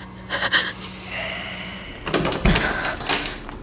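Footsteps of heeled boots on a hard floor, a run of sharp clicks with a low thump about two seconds in.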